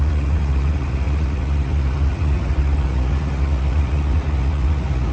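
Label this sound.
airplane engine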